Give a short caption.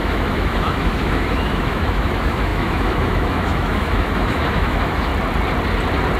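Steady low outdoor rumble with no distinct events and no ball play.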